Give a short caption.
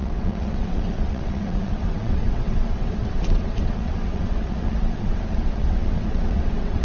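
Cabin noise of an Audi Q7 3.0 TDI under way: the V6 turbodiesel's steady low hum mixed with tyre and road rumble.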